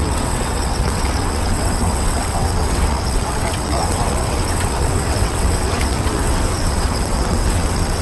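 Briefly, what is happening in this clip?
Insects chirping in a fast, even, high-pitched pulsing rhythm over a steady low outdoor rumble.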